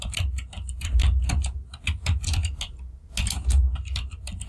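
Typing on a computer keyboard: a quick, irregular run of keystrokes with a brief pause about three seconds in.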